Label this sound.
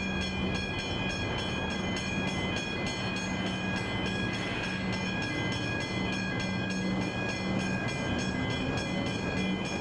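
crossing bell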